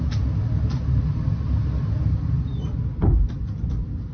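A steady low rumble of background noise, with a couple of light knocks in the first second and then one loud thump about three seconds in.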